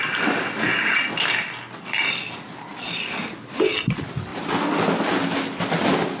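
Clattering and clinking of plastic toys handled by a baby on a tile floor, in repeated short strokes, with a low thump about four seconds in.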